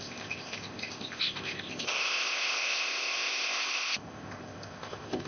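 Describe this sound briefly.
A few clicks and knocks.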